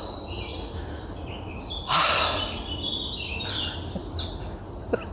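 Woodland birds singing with short repeated high calls, and a man's single loud breathy sigh about two seconds in.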